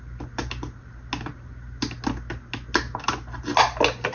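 Drinking from a thin plastic water bottle: a run of sharp clicks from swallowing and the crackling plastic, sparse at first, then quicker and louder toward the end.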